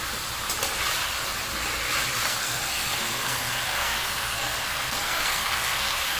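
Desi chicken pieces and potatoes sizzling steadily as they fry in oil in a steel kadai, stirred with a metal spatula that clicks against the pan a few times.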